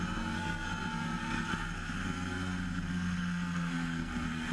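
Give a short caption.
An MGA race car's engine at racing speed, heard from the open cockpit. Its pitch climbs under acceleration and drops as the driver lifts and shifts through the corners, over a steady low rumble of wind and road noise.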